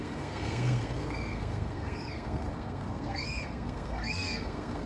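Steady low rumble of a bicycle ride on tarmac, tyre and wind noise on the handlebar-mounted microphone, with a handful of short high chirps that rise and fall, the loudest two about three and a half and four and a half seconds in.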